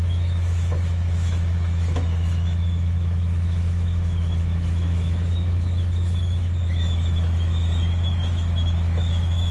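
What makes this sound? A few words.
dump truck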